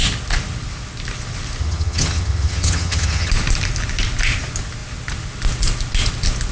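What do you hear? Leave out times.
Yellow insulating tape and paper being peeled and torn by hand off the windings of a small transformer from a UPS: irregular crackling and short ripping sounds.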